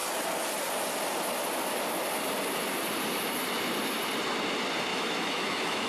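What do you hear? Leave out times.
Freight train of bulk tank wagons behind a Korail electric locomotive running past at speed: a steady loud rush and rattle of steel wheels on the rails.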